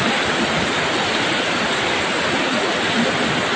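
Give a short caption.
Muddy landslide floodwater rushing down a road in a fast torrent over mud and debris: a steady, unbroken rush of water.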